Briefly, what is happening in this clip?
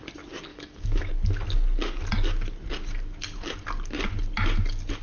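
Close-miked chewing of a mouthful of chicken burrito bowl with crisp lettuce, cucumber and onion.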